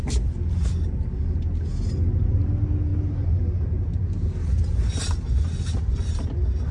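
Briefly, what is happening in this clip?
Semi-truck engine and road rumble heard inside the cab while driving, a steady low drone with a few light clicks and knocks.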